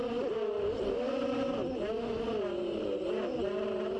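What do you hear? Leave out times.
FPV quadcopter's brushless motors and propellers whining, the pitch rising and falling continually with throttle as it flies low and fast.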